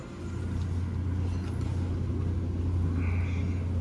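A steady low hum, with a brief faint higher tone a little past three seconds in.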